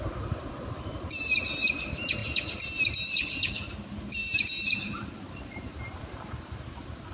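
Wild bird calls: a run of high, raspy chattering calls starting about a second in, a short pause, then a couple more about four seconds in, over a faint low outdoor rumble.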